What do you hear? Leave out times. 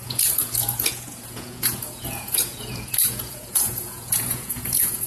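Close-up wet chewing and lip smacks from eating macaroni and cheese: scattered soft mouth clicks.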